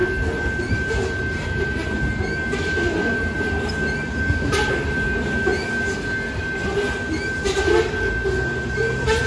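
Loaded covered hopper grain cars of a freight train rolling past, a steady low rumble of steel wheels on rail with sharp clicks every second or two. A thin, steady high tone runs throughout.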